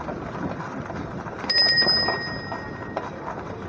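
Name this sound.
bicycle bell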